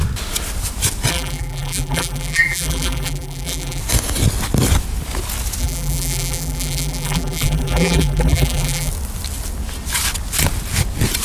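Digging by hand in forest soil with a small spade: irregular sharp stabs and scrapes of the blade into earth and roots, with soil crackling between the strokes.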